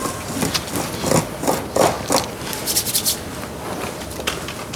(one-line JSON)
{"title": "Atelier d'horticulture, collège de Saint-Estève, Pyrénées-Orientales, France - Atelier d'horticulture, ambiance 2", "date": "2011-03-17 15:06:00", "description": "Preneur de son : Arnaud", "latitude": "42.71", "longitude": "2.84", "altitude": "46", "timezone": "Europe/Paris"}